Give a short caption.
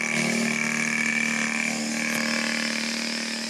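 Gas two-stroke engine of a radio-controlled Yak 55 aerobatic model plane running in flight, holding steady for stretches, with its pitch swinging up and down several times as it manoeuvres.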